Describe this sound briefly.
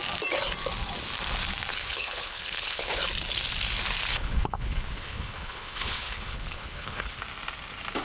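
Bottle gourd greens with potatoes and aubergine sizzling in hot oil in a wok, with a few sharp clicks.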